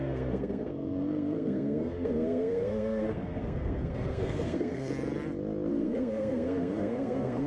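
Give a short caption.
Honda motocross bike's engine ridden hard, revving up and falling back again and again as it goes through the gears, heard from the bike's onboard camera.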